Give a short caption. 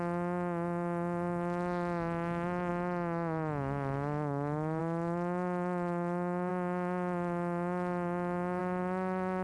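Flip FPV quadcopter's brushless motors and propellers buzzing at close range, a steady whine whose pitch wavers gently with the throttle.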